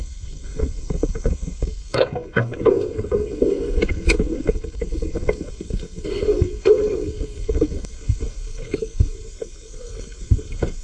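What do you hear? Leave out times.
Muffled underwater rumbling and gurgling of water around a submerged camera.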